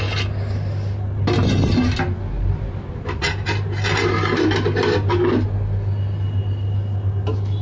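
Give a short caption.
A metal spoon scraping and clinking in a metal pot as cooked biryani rice is turned and scooped.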